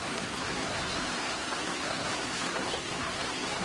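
Jacuzzi jets churning and bubbling the water, a steady rushing hiss.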